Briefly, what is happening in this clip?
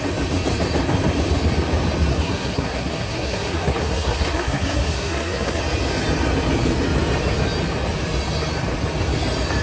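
Freight cars of a Norfolk Southern mixed freight train (covered hoppers and tank cars) rolling past close by: a steady rumble of steel wheels on the rails that swells and eases in waves.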